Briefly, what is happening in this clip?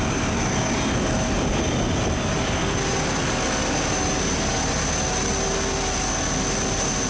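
Steady noise inside an Airbus A350-900 cockpit from its Rolls-Royce Trent XWB jet engines and air systems.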